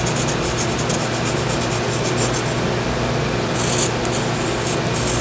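Graphite pencil sketching on a small paper card: a run of faint, short scratchy strokes, with a longer, stronger stroke about three and a half seconds in. A steady low hum sits underneath.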